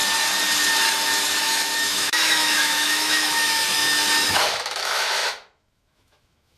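Electric belt sander running against a wooden deck, sanding off dried glue filler, with a steady whine. There is a brief dip about two seconds in, then the motor winds down and stops a little after five seconds in.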